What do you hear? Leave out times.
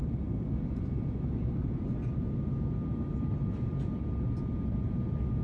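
Steady low rumble of cabin noise inside an Airbus A350 in flight: airflow and its Rolls-Royce Trent XWB engines heard from a window seat.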